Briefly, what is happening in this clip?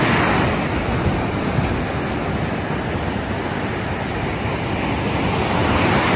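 Ocean surf breaking and washing up a sandy beach.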